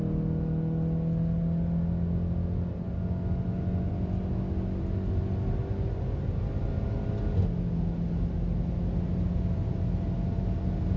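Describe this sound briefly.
Tuned VW Golf 7.5 R's turbocharged 2.0-litre four-cylinder engine running hard on track, over a steady low rumble. Its pitch climbs again and again as it accelerates through the gears.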